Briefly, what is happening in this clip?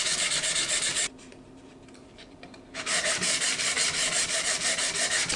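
Hand-sanding a wooden cutting board with abrasive cloth.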